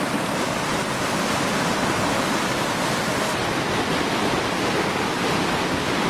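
Whitewater rapids rushing in a steady, loud roar of foaming water pouring over a river standing wave.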